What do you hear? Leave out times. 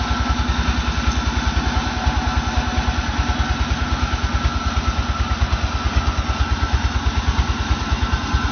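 Sawmill's engine running steadily with a fast, even low throb and a steady high whine, the saw running free without cutting wood.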